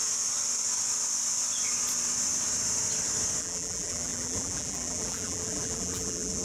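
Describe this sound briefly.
Outdoor ambience with a steady high-pitched buzz throughout.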